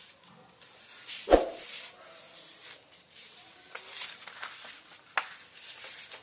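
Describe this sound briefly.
A sheet of origami paper being folded and creased by hand: intermittent soft rustles and rubbing scrapes of paper sliding on a table.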